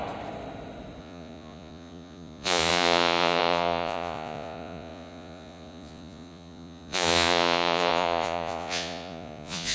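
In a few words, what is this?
rifle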